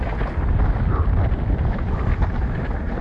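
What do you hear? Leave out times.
Wind rushing over the camera's microphone together with the continuous rattle, tyre noise and small knocks of an enduro mountain bike descending a dirt trail at speed.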